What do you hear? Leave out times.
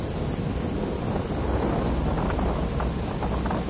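Wind buffeting the microphone over the rushing and splashing of water churned up by a moving boat.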